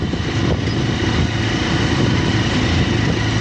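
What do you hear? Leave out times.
A vehicle engine running steadily, a continuous loud drone with no break.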